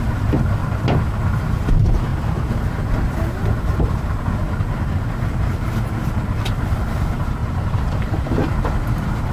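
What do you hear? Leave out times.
Boat engine idling with a steady low rumble. Several sharp knocks sound over it.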